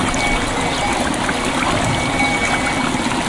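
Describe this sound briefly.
River water flowing and trickling steadily, with faint ringing bell tones now and then.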